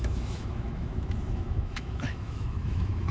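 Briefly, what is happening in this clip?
Car cabin road noise while driving: a steady low rumble of engine and tyres.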